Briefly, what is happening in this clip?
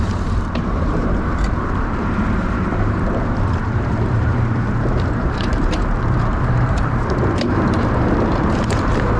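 Riding sounds of an early-1970s Peugeot UJ-10 10-speed bicycle: a steady low rumble of tyres and wind on the microphone, with scattered light clicks and rattles.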